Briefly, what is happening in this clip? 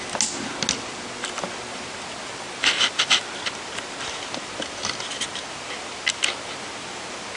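Steel toolmaker's vise slid on a stone surface plate under a dial test indicator.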